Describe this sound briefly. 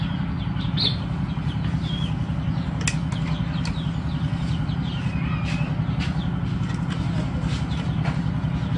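Small birds chirping throughout over a steady low rumble.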